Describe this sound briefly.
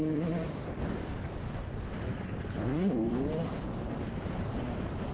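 Motocross dirt bike's single-cylinder engine under hard riding, its pitch climbing and dropping back again and again through the gears and throttle changes.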